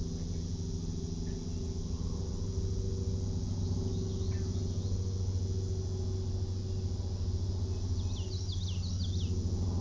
Grass Lake Sanctuary - Insects Near the Pond
A magical spot, as the pathway opens up the scenery to the expansive pond area. Just before you get there, stop and listen to all of the insects singing.
WLD, Phonography, Grass Lake Sanctuary